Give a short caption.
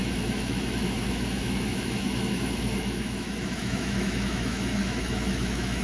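Small electric motor of a rotating display turntable humming steadily and low.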